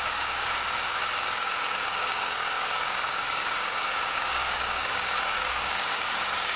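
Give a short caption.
Reciprocating saw cutting steadily through a rusted, seized steel U-bolt on a Ford F450 leaf spring, with a continuous high-pitched metal-cutting rasp. The bolt is under heavy spring tension.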